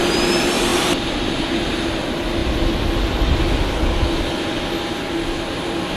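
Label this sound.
jet engine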